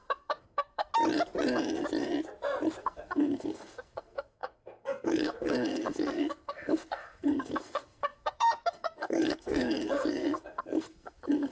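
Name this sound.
chicken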